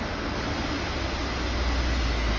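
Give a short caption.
Loud, steady rushing noise of a passing vehicle.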